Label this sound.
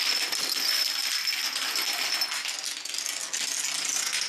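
dominoes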